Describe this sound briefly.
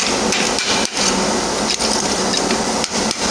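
Hand hammer striking a red-hot steel gauntlet plate on an anvil stake, a quick, steady run of metal-on-metal blows as the overlapping edge of the cuff is hammered down.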